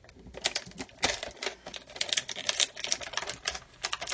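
Plastic shrink wrap bag crinkling and crackling as hands fold it around a mug and press tape down on it: a dense run of small irregular clicks.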